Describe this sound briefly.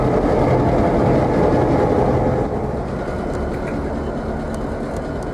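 Victorian Railways T class diesel locomotive T364, running light engine, its EMD eight-cylinder two-stroke diesel loud as it passes close.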